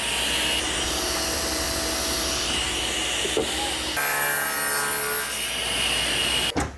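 Table saw with a flat-top blade cutting a rabbet in a wooden board, the motor and blade running steadily under load. A little after four seconds in it turns to a steadier whine, and the sound stops abruptly near the end.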